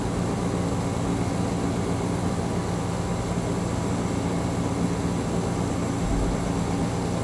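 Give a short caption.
Air-conditioner outdoor unit running.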